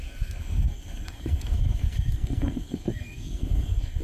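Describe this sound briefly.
Low, uneven rumbling of wind and handling noise on the microphone.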